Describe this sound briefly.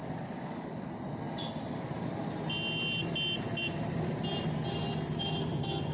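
Road traffic passing: a steady rumble of engines and tyres.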